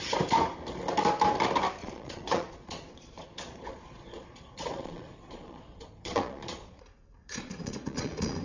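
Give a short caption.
Beyblade Burst spinning tops whirring and clattering against each other and the walls of a plastic stadium. There are three stretches of this.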